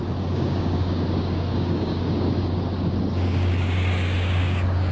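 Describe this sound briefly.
Wind buffeting the microphone and sea water rushing past the hulls of two coast guard ships running side by side, over the steady low hum of the ship's engines.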